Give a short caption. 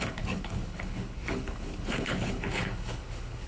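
Caster wheel being twisted by hand into a plastic cage leg.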